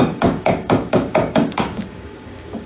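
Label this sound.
gouge and mallet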